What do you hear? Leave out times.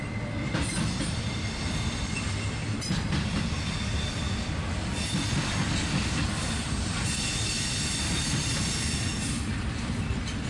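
Intermodal freight cars carrying trailers and containers rolling past close by: a steady low rumble of steel wheels on rail with repeated clicks and knocks over the joints, and thin high-pitched wheel squeal coming and going.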